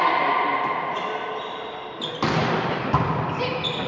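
A volleyball rally: one sharp hit of the ball about two and a half seconds in, over voices of players and spectators in the hall.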